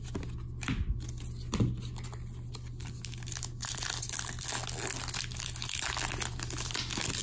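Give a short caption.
Foil trading-card pack being torn open and its wrapper crinkled.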